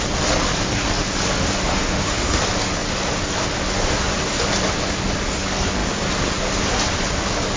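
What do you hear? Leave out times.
Steady rushing of churning pool water around a swimmer doing front crawl, with a faint low hum underneath.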